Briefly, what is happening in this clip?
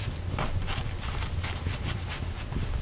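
Fireplace crackling softly.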